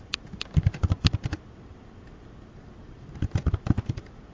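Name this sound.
keyboard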